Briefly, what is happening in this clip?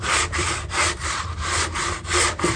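Hardened Bondo fiberglass filler being hand-sanded with 80-grit sandpaper on a drywall sanding tool.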